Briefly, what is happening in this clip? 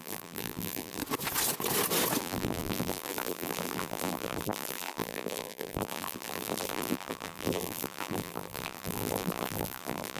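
Cardboard box being opened and unpacked by hand: flaps and packaging scraping, rustling and knocking in a long run of irregular clicks.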